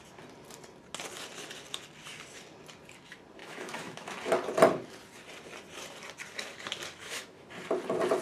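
Sprigs of leafy greenery rustling and crinkling as they are handled and arranged around a stick, with irregular small crackles and a sharper, louder crackle about four and a half seconds in.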